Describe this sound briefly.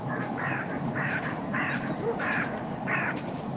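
Waterfowl on a lake calling in short, repeated notes, with small birds chirping high above.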